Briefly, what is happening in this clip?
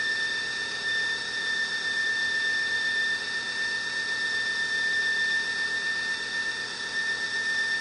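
Drive motors of a Meade DS114 telescope's motorized mount slewing toward its first alignment star: a steady, even high-pitched whine that holds one pitch.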